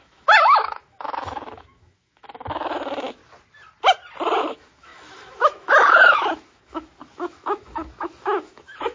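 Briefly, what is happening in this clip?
A very young mixed-breed puppy crying in short, repeated calls with pauses between them, a few of them much louder than the rest.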